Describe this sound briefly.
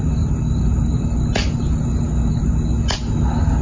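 Pressure flaking a jasper point with a hand-held pressure flaker.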